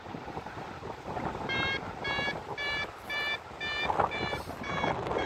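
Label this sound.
variometer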